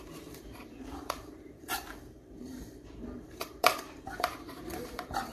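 A metal spoon scraping and tapping on a stainless steel plate as breadcrumbs are pushed off it into a steel bowl: a handful of irregular sharp clicks, the loudest about three and a half seconds in, over soft scraping.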